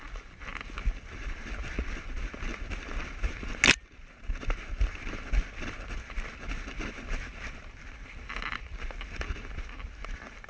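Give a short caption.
Jostling and rubbing noise from a camera strapped to a moving dog's back.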